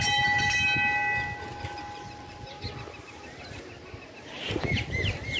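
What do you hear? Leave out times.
Metal temple bell rung at the gate.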